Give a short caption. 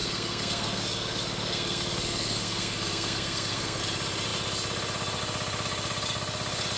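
An engine running steadily at constant speed, a continuous machine drone.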